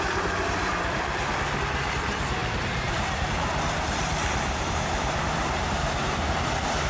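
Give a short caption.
Off-road 4x4's engine running steadily under load as the vehicle churns through mud and water.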